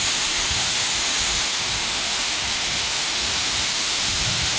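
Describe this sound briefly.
Water pouring in a broad sheet over a dam's stepped spillway and splashing onto the rock below: a steady, heavy rushing hiss, with a few brief low rumbles mixed in.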